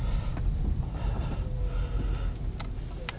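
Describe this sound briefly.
Low, steady rumble inside the cabin of a slowly moving 2010 Ford Fusion Hybrid.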